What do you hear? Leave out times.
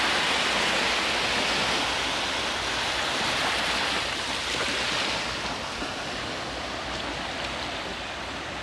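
Small sea waves breaking and washing up onto a sandy beach.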